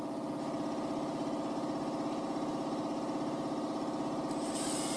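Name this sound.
machine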